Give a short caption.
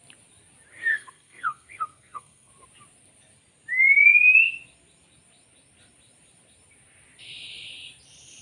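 A songbird singing. A few short falling whistles come first.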